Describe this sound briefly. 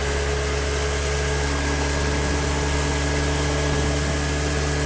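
A small boat's outboard motor runs steadily at cruising speed, its trim lowered one notch for more pickup.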